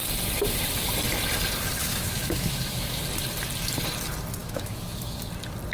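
Mirin simmering with a steady hiss in a frying pan as soy sauce is poured in from a measuring spoon; the hiss dies down about three and a half seconds in. A few soft clicks are scattered through.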